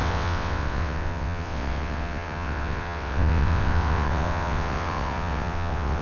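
Low, steady rumble of vehicle engines and traffic, stepping louder about three seconds in.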